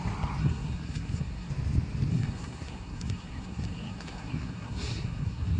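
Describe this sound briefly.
A few light plastic clicks as an RC boat's parts and its pistol-grip transmitter are handled, over a steady low outdoor rumble.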